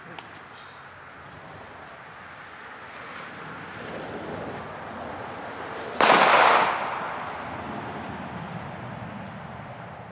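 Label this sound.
pistol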